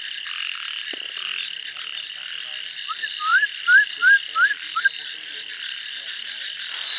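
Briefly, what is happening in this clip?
Dense, steady chorus of frogs calling in a harvested paddy field at night.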